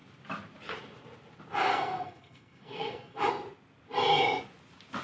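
A deadlifter taking a series of short, forceful breaths while gripping and setting up over a heavy barbell, bracing for the pull. There are about five or six breaths, the loudest around two seconds and four seconds in.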